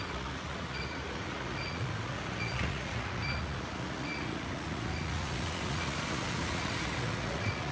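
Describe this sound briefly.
Street traffic.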